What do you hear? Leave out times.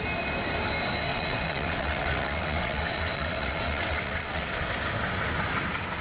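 ALCO WDG3A diesel-hauled passenger train running through a railway yard, heard from on board: a steady engine drone with wheel noise on the rails.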